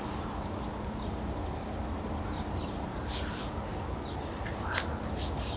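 Steady low outdoor rumble with faint, short bird chirps scattered through it and one sharper call about four and a half seconds in.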